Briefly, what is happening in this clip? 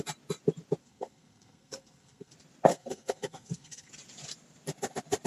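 Cleaver chopping fast on a round wooden chopping board, mincing dried red chillies.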